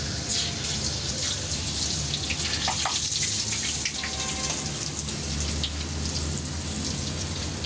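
Puri paratha of maida dough deep-frying in hot oil in a wok, a steady sizzle with scattered crackles.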